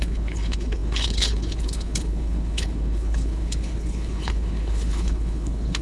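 A plastic dipping-sauce cup being peeled open and handled, in scattered small crackles and clicks, over a steady low rumble.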